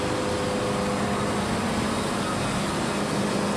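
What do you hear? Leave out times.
Wood-Mizer LT70 band sawmill running steadily, its band blade sawing along a Kentucky coffee tree log as the saw head travels the length of the cut.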